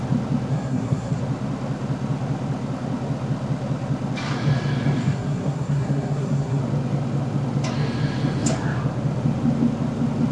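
Land Rover Defender 90's 5.0-litre supercharged V8 idling steadily, with two brief higher-pitched noises about four and eight seconds in.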